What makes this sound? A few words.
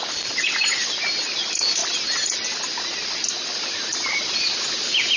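hummingbird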